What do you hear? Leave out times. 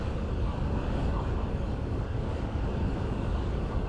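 Steady low rumble and hiss aboard a general cargo ship under way, with wind buffeting.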